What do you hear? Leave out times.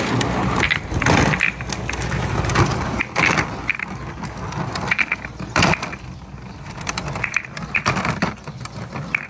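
Billiard balls rolling down a plastic rain gutter and a wooden slope, clacking against each other and the track in many sharp knocks.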